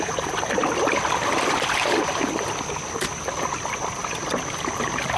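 Muddy pond water running through a freshly dug trench, flowing downhill and scouring loose dirt out of the ditch, with sloshing as hands work the mud. Two sharp clicks, one a little past the middle and one near the end.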